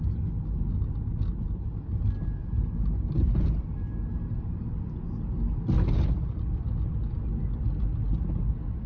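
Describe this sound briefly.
Car road noise heard from inside the cabin while driving: a steady low rumble of tyres and engine.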